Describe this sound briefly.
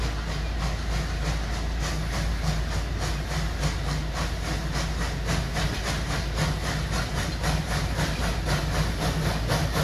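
Ol49 steam locomotive pulling a passenger train away on departure: rhythmic exhaust beats and hissing steam, growing louder as it approaches and passes, with wheels clacking over rail joints.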